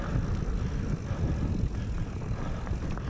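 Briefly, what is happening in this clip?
Mountain bike rolling fast down a dirt singletrack: steady wind buffeting the handlebar camera's microphone, with the tyres on dirt and scattered knocks and rattles as the bike goes over bumps.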